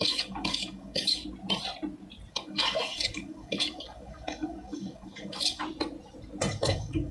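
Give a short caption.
Close-up eating sounds of noodles and fried rice: forks clicking and scraping on steel plates, with mouth noises of slurping and chewing.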